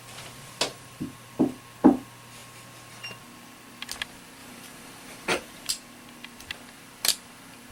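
A few irregular clicks and knocks, one at a time, over a faint steady hum that shifts to a higher pitch about three seconds in.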